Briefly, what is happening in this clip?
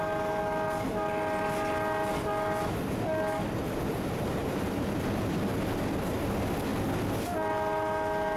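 Alco WDM3D diesel locomotive's horn, heard from inside the cab, sounding a chord of several notes in three long blasts one after another.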